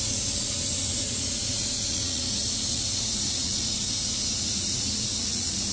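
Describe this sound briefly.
Ninja Foodi MAX multi-cooker venting steam through its pressure release valve in a quick release after pressure cooking. It makes a steady hiss that slowly tapers off.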